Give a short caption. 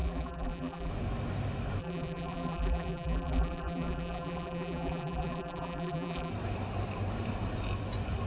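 Hot air rework station blowing steadily on a phone's MTK CPU at 300–330 °C to reflow its solder, a steady rush of air with a low hum.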